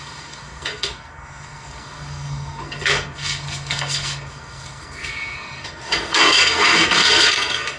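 Metal knocks, scraping and rattling as a Yamaha Road Star's front fork and lower triple tree are worked up into the frame's steering head onto freshly fitted bearing races. Short knocks come about one and three seconds in, and the loudest, longest bout of scraping and rattling comes near the end.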